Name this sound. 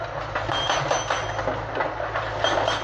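hydraulic breaker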